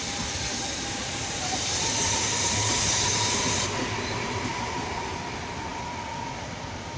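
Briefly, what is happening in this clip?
Trenord double-deck electric regional train moving along the station track.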